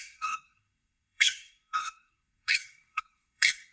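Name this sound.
squeaky toy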